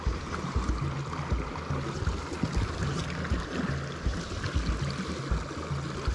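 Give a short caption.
Small freestone mountain stream running and gurgling, a steady rush of water.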